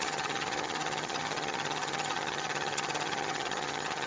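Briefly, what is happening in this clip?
Super 8 film projector running: a steady mechanical whirr and clatter with a constant hum.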